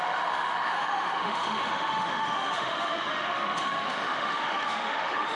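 Basketball being dribbled on a wooden court in a sports hall, with short sharp bounces over a steady murmur of spectators' voices.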